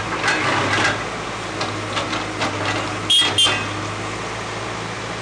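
Case 770 EX backhoe loader's diesel engine running steadily while the backhoe arm works, with scattered knocks from the digging gear and two sharp metallic clanks a little past halfway.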